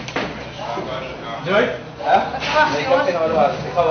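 Indistinct talking in low voices, with a sharp click just after the start.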